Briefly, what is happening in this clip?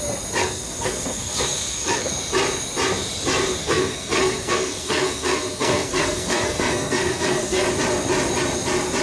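760 mm narrow-gauge steam locomotive pulling away with a train of log wagons.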